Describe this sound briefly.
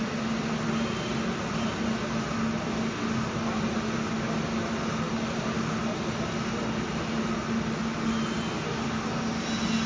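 Circa-1950 Barth Sirocco 200 convection ball roaster running: its hot-air blower and drum drive make a steady rushing noise over a low, constant hum.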